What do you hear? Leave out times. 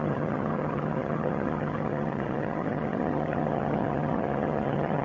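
Paramotor engine and propeller droning steadily in flight.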